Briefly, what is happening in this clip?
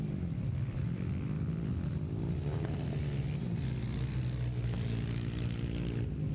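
Sport quad (ATV) racing engines revving hard as the quads race past on a dirt track.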